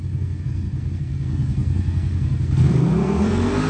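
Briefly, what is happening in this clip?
Yamaha MT-07's 689 cc parallel-twin engine idling.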